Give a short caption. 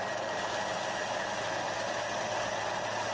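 A countertop kitchen robot blender runs at maximum speed, its blade blending the salmorejo base.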